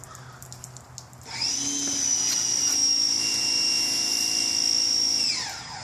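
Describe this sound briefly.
A small electric motor running with a steady high-pitched whine.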